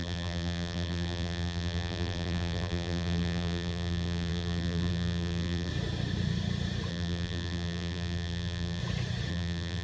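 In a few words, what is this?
background rumble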